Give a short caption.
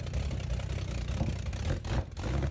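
The 1927 Avions Voisin land-speed-record car's big multi-cylinder engine running very loud through short open exhaust stubs. It runs at a fast idle, and its pitch rises and falls several times as the revs change, with a few brief dips.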